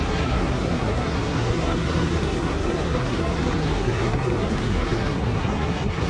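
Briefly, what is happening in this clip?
A Sodi gasoline go-kart's engine running at speed through a lap, heard from the driver's seat, its pitch shifting a little through corners and straights, with wind noise on the microphone.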